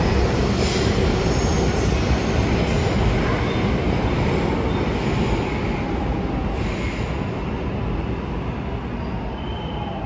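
Seoul Subway Line 4 electric train (341000-series set 18) pulling into the station: a steady rumble of wheels on rail that slowly fades as the train slows. There are brief faint wheel squeals, and a gently falling whine near the end.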